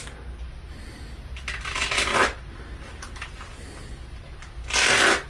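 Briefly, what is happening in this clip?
Foam packing wrap rustling and crinkling as fingers pick at it to open it: three short bursts.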